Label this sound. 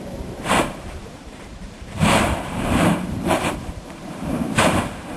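volcano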